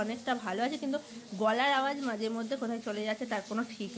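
A woman talking, her voice close to the microphone.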